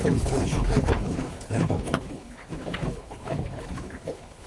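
Ambient noise aboard a sailing boat: an uneven low rumble of wind and water with a few light knocks, and indistinct voices in the background.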